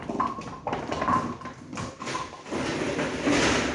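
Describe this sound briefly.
Nine-pin bowling lane's automatic pinsetter clearing the fallen pins and setting them up again.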